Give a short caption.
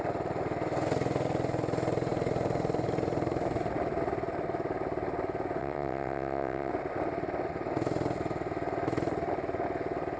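Mini chopper bike's small engine running as it is ridden, a steady drone.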